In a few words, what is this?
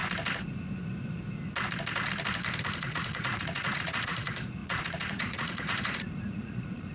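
keyboard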